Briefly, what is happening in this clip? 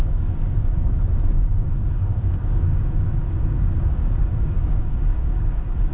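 Car driving on a rough unpaved road, a steady low rumble of engine and tyres.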